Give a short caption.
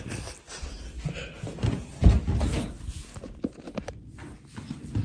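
Several dull thumps and rustling from a phone being carried and handled.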